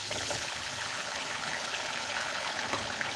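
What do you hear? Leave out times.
Yogurt-marinated chicken pieces sizzling loudly in hot oil, a steady dense frying hiss, with a few light knocks along the way.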